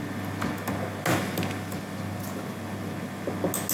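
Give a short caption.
A few sharp, scattered clicks of a computer mouse and keyboard.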